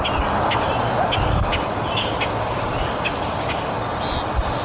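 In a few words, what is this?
cricket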